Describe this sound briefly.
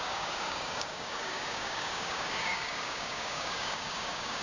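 Steady rush of water in an indoor water-park pool area, with faint distant voices in the background.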